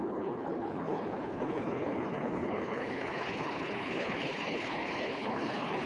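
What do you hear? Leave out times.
Steady, continuous jet engine noise from four F/A-18 Super Hornets flying overhead in diamond formation.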